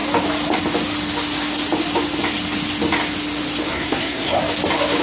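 Onions, green chillies and ginger-garlic paste frying in oil in a kadai, a steady sizzle, while a spatula stirs them and clicks and scrapes against the pan now and then. This is the sauté stage where the ginger-garlic paste cooks until its raw smell goes. A faint steady hum lies under it.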